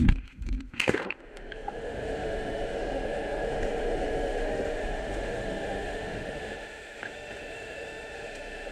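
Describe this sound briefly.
Action camera in its waterproof housing beside a ship's steel hull.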